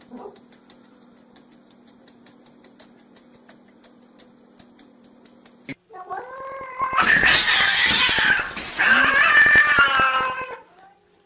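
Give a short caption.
Domestic cats caterwauling in a standoff through a glass door: loud, drawn-out yowls that waver in pitch and are harsh and noisy in places.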